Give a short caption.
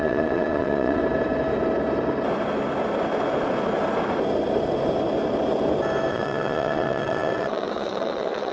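Helicopter running: steady turbine whine and rotor noise.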